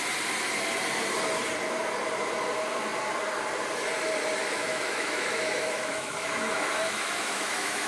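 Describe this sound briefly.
Hand-held hair dryer running steadily: a loud, even blowing noise with a constant whine.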